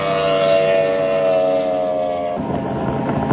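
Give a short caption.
High-performance outboard motor on a race-rigged bay boat running flat out in a high-speed pass, its engine whine climbing in pitch.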